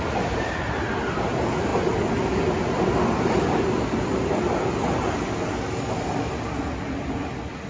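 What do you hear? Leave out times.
Osaka Metro 21 series subway train pulling out of an underground station. The traction motors' whine rises in pitch as it accelerates over heavy running noise from the wheels on the rails.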